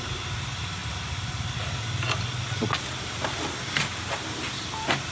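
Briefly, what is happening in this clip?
Several sharp clicks and taps of hand tools on metal engine parts, over a steady low hum.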